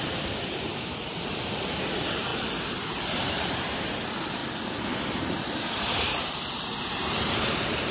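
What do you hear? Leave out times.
Ryobi 1900 PSI electric pressure washer's water jet hissing steadily as it rinses a car's rear bumper and splashes onto wet pavement.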